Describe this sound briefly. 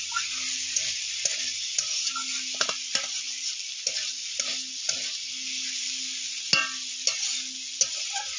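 Chopped taro stolons sizzling in hot oil in a kadai.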